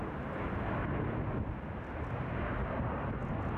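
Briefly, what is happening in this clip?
Twin jet engines of an Airbus A330 running at takeoff thrust during the takeoff roll and liftoff: a loud, steady rumbling rush.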